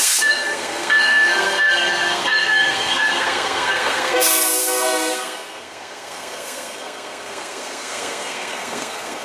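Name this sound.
train horn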